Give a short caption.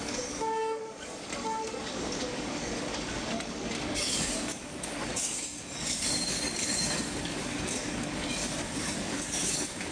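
Electric commuter trains running through a rail yard: a continuous rumble of wheels on the rails and switches, with high-pitched wheel squeal coming and going several times.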